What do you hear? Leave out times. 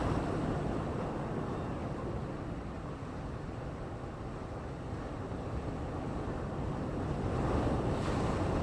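Ocean waves breaking over boulders on a rocky shore.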